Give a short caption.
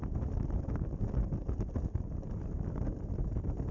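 Ice boat runners rumbling over lake ice, with many small clicks and knocks, under steady wind buffeting on the microphone.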